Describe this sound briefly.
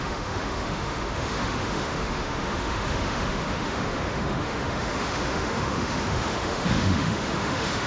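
Ocean surf breaking and washing close around a wading angler, a steady loud rush of water.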